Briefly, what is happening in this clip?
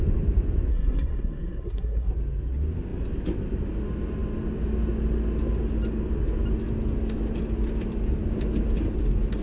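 Vehicle driving on a rough dirt road: steady low engine and tyre rumble with scattered rattles and knocks from the bumps.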